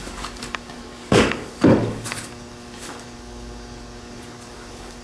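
Two sharp knocks about half a second apart, the second ringing on briefly, over a steady electrical hum.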